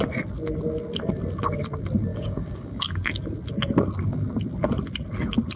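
Cat chewing and smacking on mashed wet canned cat food in a plastic bowl, picked up close by a microphone clipped to the bowl. It makes irregular wet clicks and squishes.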